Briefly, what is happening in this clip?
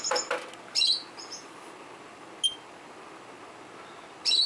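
Lovebird chirping.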